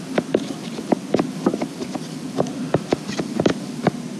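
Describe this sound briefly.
Handwriting on an iPad's glass touchscreen.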